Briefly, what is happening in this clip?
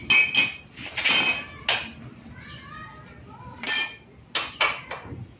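Irregular metallic clinks and taps of a wrench working the rear axle nut and chain adjuster bolts of a Suzuki Raider Fi 150 during a chain set installation. A few of the strikes ring briefly.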